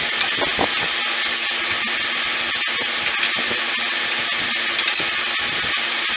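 A screwdriver driving a screw into an oak piece of furniture: a few soft, scattered clicks and ticks over a steady faint hiss.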